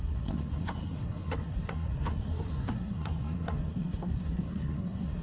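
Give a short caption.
Meat cleaver chopping roast pork on a round wooden chopping board: runs of quick, sharp knocks with short pauses between them, over a loud, steady low rumble.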